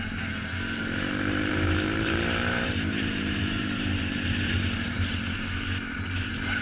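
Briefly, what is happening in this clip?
Yamaha YZ125 two-stroke motocross engine under way, revving up through the gears and easing off. Its pitch climbs repeatedly and drops back at each shift.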